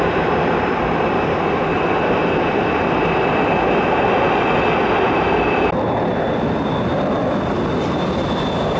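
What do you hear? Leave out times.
Jet airliner engines.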